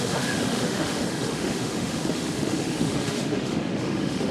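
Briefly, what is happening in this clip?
A train of passenger coaches rolling past behind a departing steam locomotive, a steady rumble with the wheels clicking over the rail joints.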